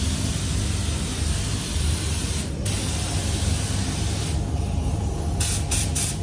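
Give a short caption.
Gravity-feed spray gun spraying primer: a steady hiss of atomising air over a low hum.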